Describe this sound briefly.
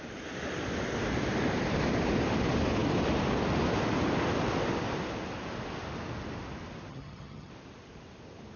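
Ocean surf washing onto a sandy beach.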